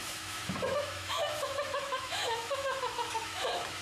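A young man laughing in short broken bursts, the nervous laugh of someone just startled by a horror jump scare, over a steady low background hum.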